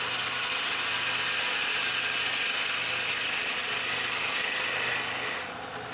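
A spindle gouge cutting along a wooden spindle spinning on a wood lathe at about 1800 RPM: a steady, loud noise of the cut and flying shavings over the lathe's motor hum. The cut breaks off briefly about six seconds in and eases near the end.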